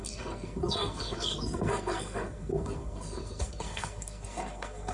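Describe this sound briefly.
Kitchen food-prep handling sounds.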